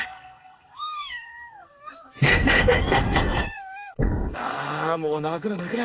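A cat's drawn-out meow from the anime's soundtrack, about half a second in, falling in pitch. It is followed by a louder, rough burst of sound and Japanese-language dialogue.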